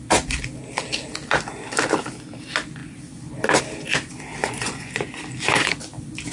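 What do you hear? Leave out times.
Clear plastic bag crinkling and crackling as a diamond-painting pen is worked out of it by hand: a scatter of small sharp clicks.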